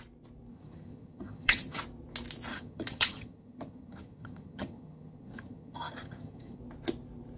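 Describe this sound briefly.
Thick opaque slime squished, poked and stretched by hand, giving off irregular sharp clicks and pops, with a faint steady hum underneath.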